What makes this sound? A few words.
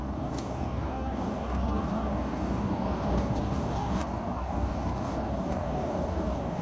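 vehicle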